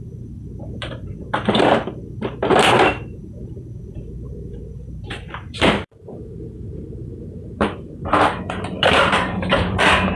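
Someone rummaging in a refrigerator and its freezer: a handful of short, loud clatters and knocks as containers and packages are moved about, over a steady low hum.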